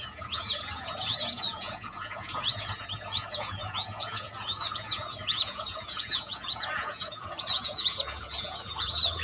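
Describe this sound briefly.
Hatchling birds, black downy white-breasted waterhen chicks with a quail chick among them, peeping without a break.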